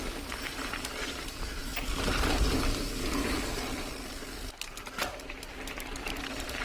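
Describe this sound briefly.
Niner Jet 9 RDO full-suspension mountain bike riding a dirt singletrack: steady tyre rolling noise on packed dirt, with the bike rattling and a few sharp knocks over bumps and roots.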